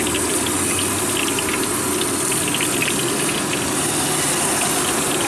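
Mysore bonda batter balls deep-frying in a large iron kadai of hot oil: steady bubbling and sizzling with many small scattered pops, over a low steady rushing noise.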